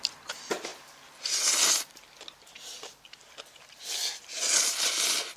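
Instant ramen noodles slurped from bowls with chopsticks: one long slurp about one and a half seconds in, then a longer run of slurps from about three and a half seconds in and again near the end, with a few light clicks before them.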